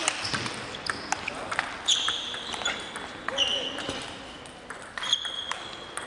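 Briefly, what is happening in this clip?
Table tennis balls clicking off bats and table, in quick irregular runs of ticks during rallies with gaps between points, ringing in a large sports hall. Voices carry in the hall.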